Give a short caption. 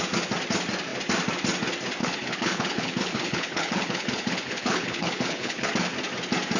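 1935 John Deere Model A's two-cylinder engine on a cold start by hand-turning the flywheel.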